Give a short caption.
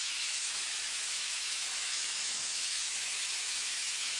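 Steam locomotive letting off steam.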